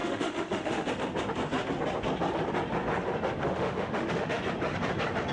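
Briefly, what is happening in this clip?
Beyer Peacock 0-4-0 and Haydock Foundry 0-6-0 industrial steam tank locomotives working hard up a steep bank with a goods train: rapid, heavy exhaust beats, the 'thrash' of a loco under full load, over the clatter of the wagons rolling past. The sound stays loud as the train passes and climbs on out of sight.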